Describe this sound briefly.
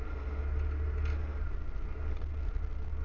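John Deere 9460RT tracked tractor's diesel engine running steadily under load, heard from inside the cab.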